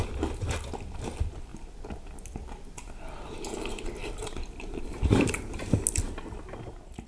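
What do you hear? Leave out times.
Close-up chewing and crunching of crispy deep-fried chicken and rice.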